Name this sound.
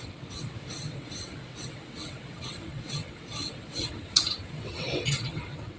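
razor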